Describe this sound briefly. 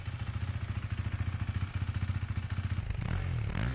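KTM 390 Duke's single-cylinder engine idling through an aftermarket IXRACE MK2 exhaust.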